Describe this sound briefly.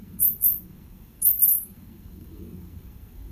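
Recorded mouse squeaks played from a tablet's speaker.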